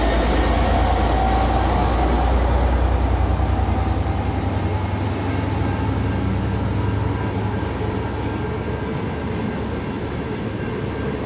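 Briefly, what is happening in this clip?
V/Line N-class diesel-electric locomotive pulling its train away from the platform.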